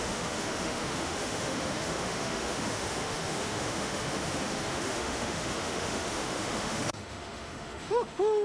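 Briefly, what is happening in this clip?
Rushing floodwater and heavy rain, a steady, loud noise.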